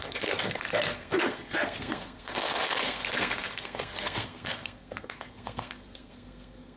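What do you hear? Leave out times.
Aluminium foil and plastic snack wrappers crinkling and rustling in irregular bursts as food is packed into an insulated lunch bag.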